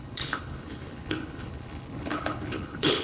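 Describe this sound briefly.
Irregular clicks, taps and short scrapes of small hard-plastic toys and containers being handled and set down, with a few longer rustling passages.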